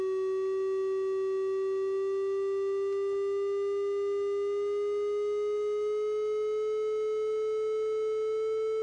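Befaco Even analog VCO's triangle-wave output, a steady tone with a soft set of overtones, gliding slowly upward in pitch as its fine-tune control is turned to bring it to 440 Hz.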